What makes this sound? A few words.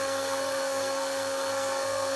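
CNC router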